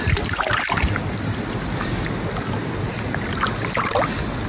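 Water splashing and sloshing as a bass is released by hand into shallow water and kicks free. The loudest splashes come in the first second, with a few smaller ones near the end.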